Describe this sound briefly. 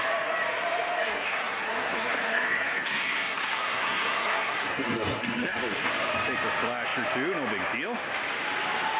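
Indistinct overlapping voices calling out in an echoing ice arena, with scattered sharp clacks of sticks and puck against the ice and boards.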